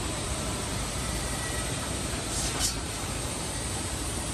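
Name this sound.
factory machinery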